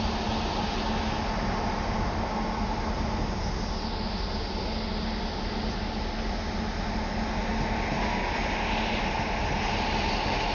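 Steady rumble and rushing noise of an electric train in motion, with a constant low hum running under it.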